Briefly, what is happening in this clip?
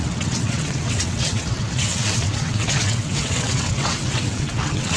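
Wind buffeting the microphone as a steady low rumble, with scattered crackles and rustles throughout.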